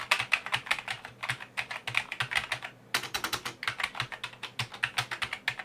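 Typing on a Compaq RT101 keyboard: a rapid, uneven run of key clacks, with a short pause about halfway through.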